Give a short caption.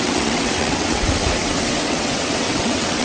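Mountain creek water rushing steadily over rocks in small cascades.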